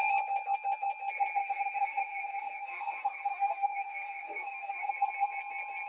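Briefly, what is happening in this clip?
Several emergency weather alert radios sounding their alarms at once for a flash flood warning.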